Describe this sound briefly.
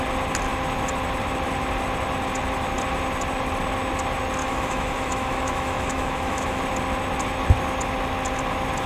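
Steady electrical hum and hiss with faint, irregular ticking, broken by three short, dull low thumps.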